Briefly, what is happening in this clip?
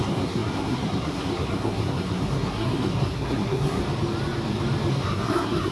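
Steady motor drone with a constant hum, over scattered sharp knocks and clacks of bricks being handled and set on a brick wall.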